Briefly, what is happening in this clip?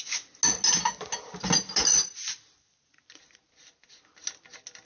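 Scattered metal clicks, clinks and scrapes as the threaded strainer-screen plug is worked out of a brass water pressure regulator.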